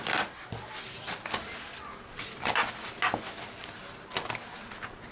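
Thin sheet of yufka pastry dough rustling and crinkling as it is lifted, unfolded and spread out on a wooden table, with a few light taps and scrapes against the tabletop.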